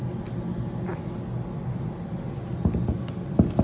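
A cat pawing at papers and a spiral notebook: light paper rustling and a few soft taps, most of them about three seconds in, over a steady low hum.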